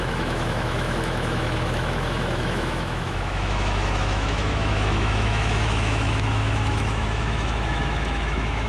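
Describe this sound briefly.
MTZ Belarus 820 tractor's four-cylinder diesel engine running hard under heavy load as the tractor works through deep forest mud: a steady, deep drone that shifts abruptly in tone a few times.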